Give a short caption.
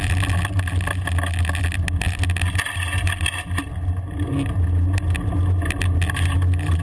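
Car engine pulling hard as heard from inside the cabin, its note rising and falling several times with the throttle and gear changes, over the steady noise of tyres on a loose gravel track with frequent knocks and rattles.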